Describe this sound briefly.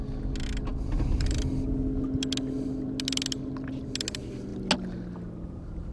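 Mercury outboard motor running steadily.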